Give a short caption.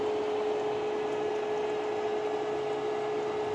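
Steady kitchen-appliance hum with one constant tone.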